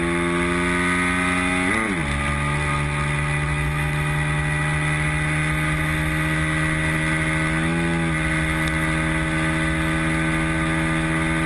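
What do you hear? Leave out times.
Racing motorcycle engine heard from the bike's own tail. It first blips and drops in revs as the rider slows.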